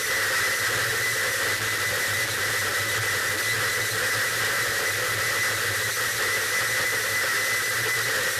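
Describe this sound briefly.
Harsh noise wall: a dense wall of distorted static, very loud and unchanging, with a low rumble under a harsh hiss.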